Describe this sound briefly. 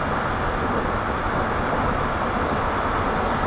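Steady road and engine noise of a car at freeway speed, heard from inside the cabin.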